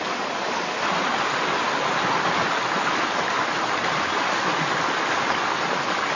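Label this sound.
running water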